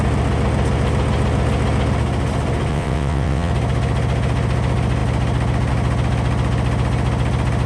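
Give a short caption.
Samsung front-loading washing machine running steadily with its drum turning a load of wet clothes, a loud, even low hum from the motor and drum.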